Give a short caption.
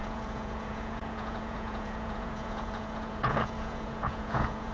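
Homemade sewer camera rig working its way down a sewer pipe: a steady electrical hum under faint hiss.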